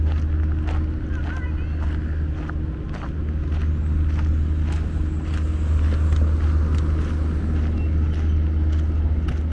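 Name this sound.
footsteps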